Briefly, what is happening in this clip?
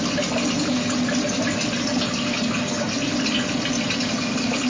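Aquaponics system running: a steady electric pump hum with water trickling and splashing through the PVC pipes.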